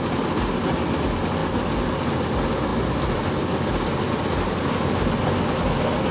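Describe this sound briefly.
Diesel farm machinery running steadily, a dense, unbroken mechanical noise.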